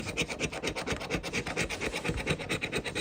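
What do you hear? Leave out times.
A large metal coin scratching the coating off a paper scratch-off lottery ticket in rapid back-and-forth strokes.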